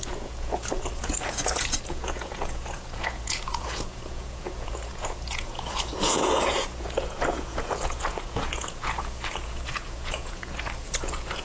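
Close-miked chewing of spicy stir-fried glass noodles, gopchang and seafood, with many wet mouth clicks and smacks. About six seconds in there is a short, louder slurp of noodles.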